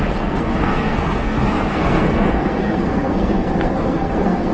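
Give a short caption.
Haibike electric mountain bike rolling along a dirt forest track: steady rumble of knobby tyres on the ground with rattling from the bike.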